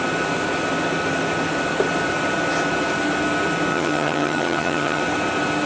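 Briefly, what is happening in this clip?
Steady mechanical drone with a few constant whining tones over an even rushing noise, like a large fan or blower running.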